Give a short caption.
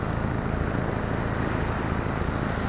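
Steady roadside traffic noise from passing vehicles.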